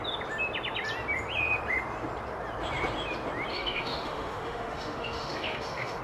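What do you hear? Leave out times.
Wild birds chirping and calling in short, scattered notes over a steady background hum of outdoor noise.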